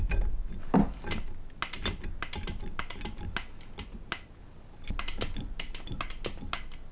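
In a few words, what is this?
grease gun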